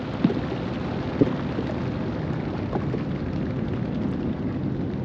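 A large flock of cormorants taking off from the water together: a steady rushing noise, with a few faint knocks.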